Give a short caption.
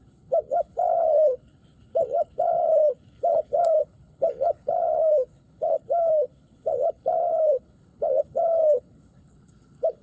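Spotted dove cooing: loud, repeated short phrases of two or three low coo notes, separated by brief pauses.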